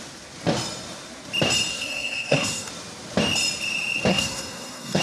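Crew of a Kerala snake boat keeping the paddling rhythm: sharp strikes about once a second, with a shrill whistle held for about a second on every other beat. It is the stroke being timed as the boat races.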